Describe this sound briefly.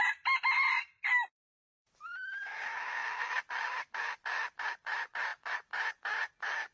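Red junglefowl (wild chicken) calling.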